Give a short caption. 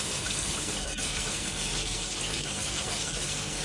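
Steady low hiss and sizzle from a hot charcoal kettle grill as orange juice is spritzed from a trigger spray bottle over a turning rotisserie turkey breast, with a few light clicks.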